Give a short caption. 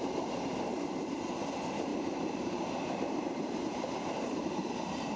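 A diesel-electric locomotive, a GE CC 206, hauls a passenger express through the station without stopping.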